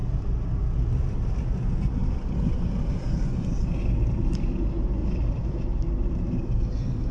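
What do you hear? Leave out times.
Steady low rumble of a car driving, heard from inside its cabin.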